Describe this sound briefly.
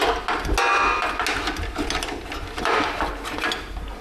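Irregular clattering, scraping and clicking of metal parts being worked inside an Attwood RV furnace's sheet-metal case as a bracket is pried out.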